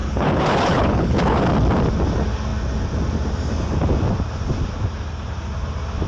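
Komatsu PC8000 hydraulic mining shovel's twin engines running with a steady low drone as the bucket is raised. A loud rushing noise starts about half a second in and dies away after about two seconds.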